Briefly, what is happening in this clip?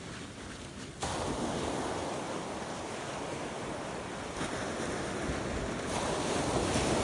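Ocean surf breaking on a sandy beach, a steady rush of water that swells and ebbs in three long surges, with wind buffeting the microphone.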